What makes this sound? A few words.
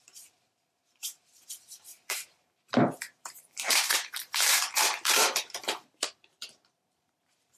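card pack wrapper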